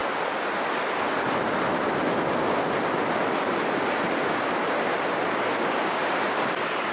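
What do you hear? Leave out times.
Sea waves washing on the shore: a steady rushing that swells and eases, dropping suddenly in level a few times.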